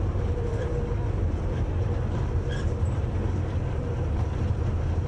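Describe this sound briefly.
Open-sided rail car riding along old railway track: a steady low rumble with wheels rattling over the rails, and a faint squeal that comes and goes.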